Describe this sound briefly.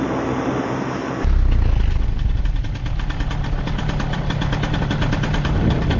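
Paramotor engine and propeller running.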